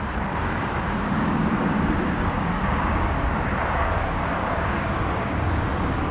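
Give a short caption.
Steady rush of road traffic, with tyre and engine noise swelling and easing.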